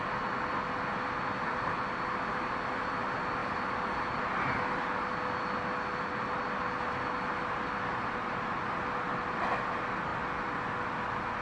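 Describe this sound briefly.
Tobu 30000 series electric train running at a steady speed, heard from inside the car: a constant rumble of wheels on rail with a steady hum at an unchanging pitch.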